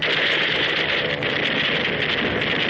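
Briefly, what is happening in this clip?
Piston aircraft engines droning steadily, with a constant rush of wind.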